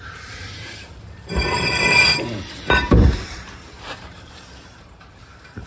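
Cast-iron brake rotor being fitted onto a new wheel hub: a ringing metal-on-metal scrape about one and a half seconds in, then one loud clank about three seconds in.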